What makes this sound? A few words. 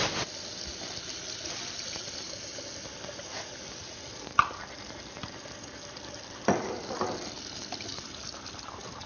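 water tap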